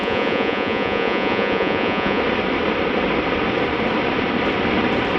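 Homemade F rocket motor burning on its standard propellant mixture: a steady rushing hiss.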